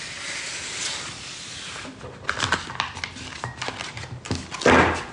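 Oracle cards being swept together across a tabletop and gathered into a deck. A soft sliding rustle comes first, then a string of small clicks as the cards are stacked, and one sharper, louder tap near the end.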